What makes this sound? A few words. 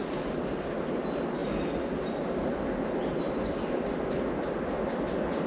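birds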